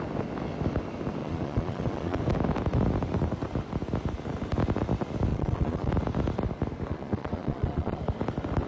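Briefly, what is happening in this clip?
Motorcycle engines running at road speed with a dense crackle, mixed with heavy wind noise on the microphone.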